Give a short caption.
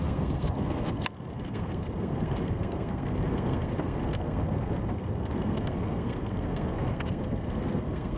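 Wind buffeting a GoPro's microphone at the top of a sailboat's mast: a loud, steady, low noise, with a few faint clicks.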